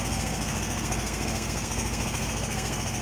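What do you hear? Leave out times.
A boat's inboard engine running steadily with a low, even hum, under wind and the rush of water along the hull.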